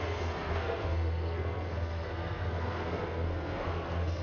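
Double-stack container train's loaded well cars rolling past, a steady, loud rumble of steel wheels on the rails.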